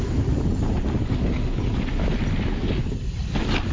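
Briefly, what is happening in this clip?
Wind buffeting an action camera's microphone on a mountain bike moving fast downhill, a steady loud rush, with tyre noise on the dirt trail and scattered knocks and rattles from bumps.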